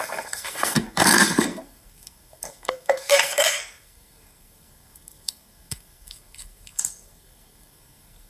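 Hands handling small plastic containers: two bursts of rustling and scraping in the first half, then a few light clicks as a small plastic tube is worked open.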